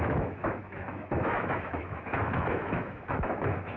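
Saloon fistfight: a rapid, irregular run of punches, thuds and scuffling bodies and furniture over a continuous noisy din.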